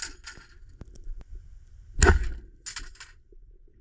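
Speargun fired underwater: a sharp crack about two seconds in, followed by a few quieter clacks, during test shots with the double-flopper shaft after the bottom flopper was bent to cure the gun shooting low.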